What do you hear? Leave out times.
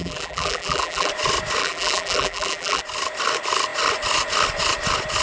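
Bow drill being worked.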